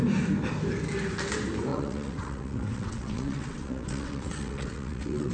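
Low talk and murmuring voices, with a few light clicks as plastic draw balls are twisted open.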